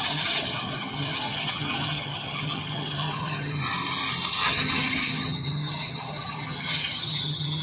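Deutz-Fahr tractor's diesel engine running steadily under load, driving a rear-mounted mulcher that shreds dry sugarcane leaves, with a continuous rushing noise over the engine hum.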